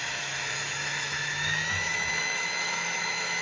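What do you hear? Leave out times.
High-speed precision drill press running free with nothing in the chuck: a steady high whine from the motor and spindle.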